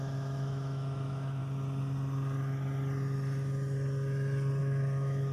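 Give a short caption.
New Holland combine harvester with a straw-making (tudi) attachment running steadily under load while harvesting wheat: a constant engine and threshing-machinery hum with a strong low tone.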